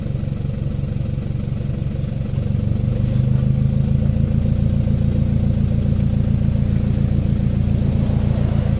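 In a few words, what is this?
car exhaust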